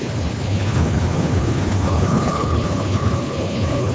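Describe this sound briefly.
Ocean surf breaking and washing up the sand, with wind buffeting the microphone.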